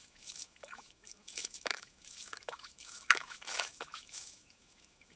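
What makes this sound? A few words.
handling noises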